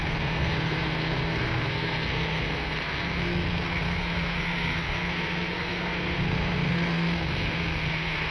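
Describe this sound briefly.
WLtoys V959 quadcopter's four small electric motors and propellers whirring steadily, picked up by its onboard camera, the pitch wavering a little as the throttle changes in flight.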